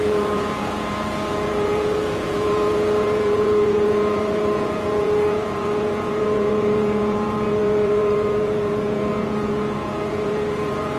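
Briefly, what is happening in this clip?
Steady drone of a ship's running machinery below decks, a constant hum carrying several held tones, the loudest a steady mid-pitched whine.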